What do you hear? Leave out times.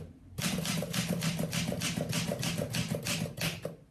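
Olympia de Luxe portable manual typewriter being typed on.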